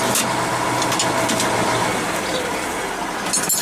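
A tractor engine running steadily close by, its level easing slightly near the end, with a few light clicks over it.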